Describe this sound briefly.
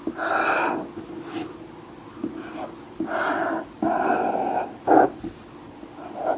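Felt-tip marker drawing strokes on a paper card.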